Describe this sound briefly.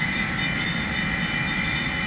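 Model train of loaded coal hopper cars running along layout track: a steady whir with several steady high tones and faint regular light ticks.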